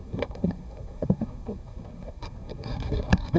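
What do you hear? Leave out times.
Scattered knocks and rubs as the model plane carrying the camera is handled and carried, over a faint low wind rumble on the microphone.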